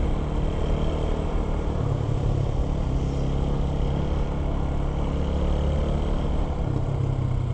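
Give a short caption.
Motorcycle engine running as the bike rides at about 20 to 30 km/h, its pitch rising and falling several times with the throttle.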